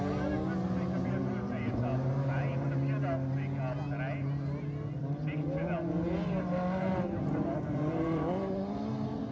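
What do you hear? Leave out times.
Several stock car engines of up to 1800 cc racing on a dirt track: overlapping engine notes rise and fall as the cars accelerate and lift off through the turns.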